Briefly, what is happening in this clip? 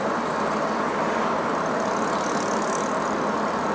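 A car driving along a town road: steady engine and tyre noise, with a higher hiss that swells and fades several times.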